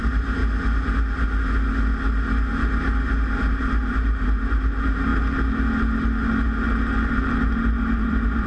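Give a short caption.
Robinson R22 helicopter's piston engine and main rotor running steadily in low flight close to the ground, heard from outside the cabin.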